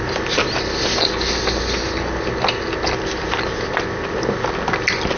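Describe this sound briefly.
Close-miked eating of a Chick-fil-A fried chicken sandwich: biting and chewing, with many short wet mouth clicks and crunches of breaded chicken and bun, over a faint steady hum.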